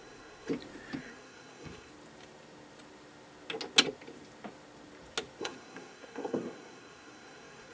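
Scattered metallic clicks and knocks as a T-handle chuck key loosens the jaws of an independent four-jaw lathe chuck and a brass flywheel is handled free of the jaws. The lathe is stopped. The sharpest knock comes a little past halfway, with a short cluster of knocks near the end.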